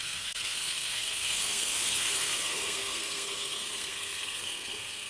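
Hot water poured into a hot kadai of fried cauliflower and potatoes in oil and masala, hissing and sizzling loudly. The hiss swells about two seconds in and then slowly eases off.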